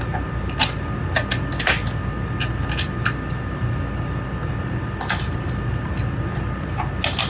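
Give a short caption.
Scattered light clicks and taps of hands handling the plastic bottom case of an HP Pavilion 15 laptop, about ten of them at irregular intervals.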